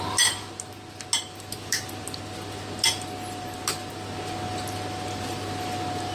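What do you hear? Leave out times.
Metal spoon clinking and scraping against a ceramic baking dish while spreading meat sauce, in sharp irregular taps.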